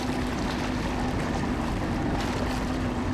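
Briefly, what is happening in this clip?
Outboard motor running on an open wooden fishing boat.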